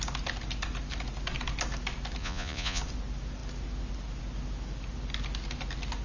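Typing on a computer keyboard: quick key clicks for a few seconds, a pause of about two seconds, then more keystrokes near the end.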